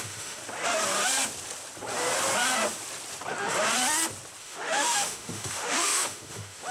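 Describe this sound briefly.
Electric jet-drive unit for a surfboard, a brushless motor on a budget ESC, run up in a test tub. Its whine rises and falls as the throttle is blipped on and off many times.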